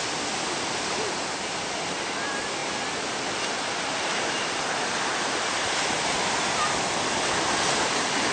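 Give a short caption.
Surf washing onto a sandy beach.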